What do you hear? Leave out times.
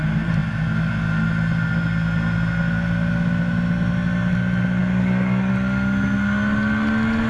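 A Triumph sports motorcycle's engine under way, recorded on board with constant wind rush.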